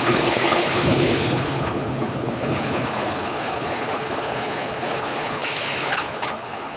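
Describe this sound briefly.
Fabric-roll packing machine running as it sleeves a cloth roll in plastic film.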